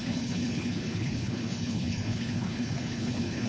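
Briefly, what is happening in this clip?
Intermodal freight train of pocket wagons loaded with semitrailers rolling past at close range: a steady, even rumble of wheels on the rails.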